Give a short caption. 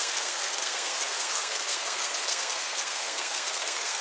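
Steady rain falling: an even hiss of many fine drops, bright and constant, with almost no low rumble.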